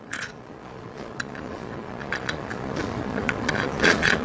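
Scattered light clicks and crinkling of a small bolt kit being opened and its nut and washer handled, busiest near the end, over a steady background rush that grows louder.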